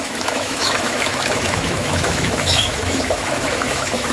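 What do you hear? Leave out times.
Many farmed catfish thrashing at the surface of a crowded concrete pond as they feed: a steady churning and slapping of water.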